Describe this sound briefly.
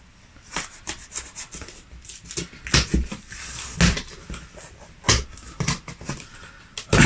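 Cardboard shipping box being opened by hand: scattered rustles, taps and scrapes of the flaps and packing.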